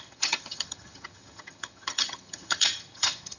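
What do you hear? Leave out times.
Hard plastic toy stage pieces clicking and clacking against each other as they are fitted together by hand: a string of irregular sharp clicks and knocks.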